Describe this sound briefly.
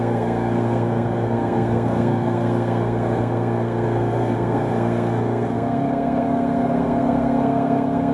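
Motorboat engine running steadily at speed, with water rushing along the hull.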